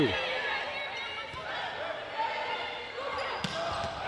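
Indoor volleyball rally: faint ball contacts and court sounds over a low crowd murmur, with one sharp hit of the ball late on as the winning attack is struck.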